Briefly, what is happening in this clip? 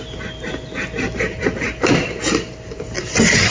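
Cardboard box being slit open with a knife and unpacked by hand: irregular rustling, scraping and sliding of cardboard and packaging, with a few sharp clicks and knocks.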